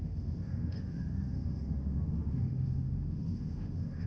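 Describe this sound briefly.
Inside a moving car: steady low rumble of road and engine noise, with a few short clicks.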